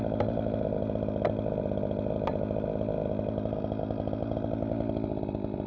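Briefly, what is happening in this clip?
Gasoline chainsaw idling steadily between cuts.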